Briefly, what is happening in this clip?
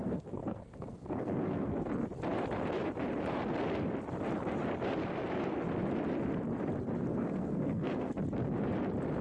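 Loud wind buffeting the camera microphone, gusting irregularly.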